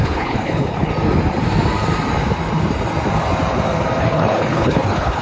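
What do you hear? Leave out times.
Volvo A30F articulated dump truck's six-cylinder diesel engine running steadily as the truck drives and turns, with drivetrain and tyre noise.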